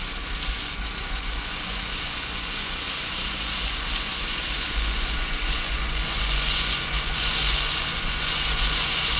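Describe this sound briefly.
Sport ATV engine running steadily while riding along a paved road, with wind buffeting the helmet microphone.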